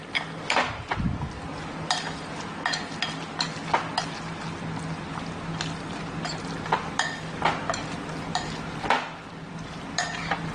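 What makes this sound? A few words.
spoon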